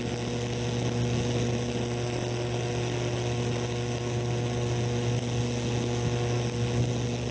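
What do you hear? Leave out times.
High-voltage electric arc from a metal rod electrode burning into a pumpkin's flesh: a steady electrical buzz with a hissing crackle, unbroken throughout.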